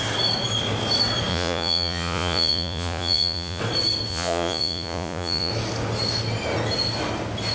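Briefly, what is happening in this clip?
Double-stack container well cars of a slow-moving freight train rolling past, with a steady low rumble and scattered wheel clicks.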